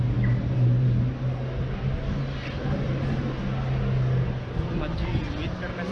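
City street traffic: a motor vehicle's engine running with a steady low hum over general road noise, the hum dropping away about four seconds in.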